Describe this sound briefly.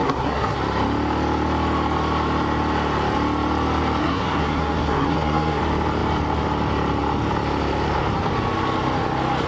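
Single-cylinder 450 ATV engine running hard under load on a climb, close to the microphone.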